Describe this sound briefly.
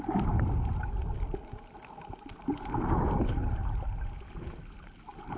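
Water heard from just under the surface: a muffled, steady gurgling hiss.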